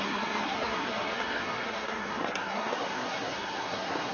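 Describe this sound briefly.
Street traffic: cars driving past close by, a steady wash of engine and tyre noise.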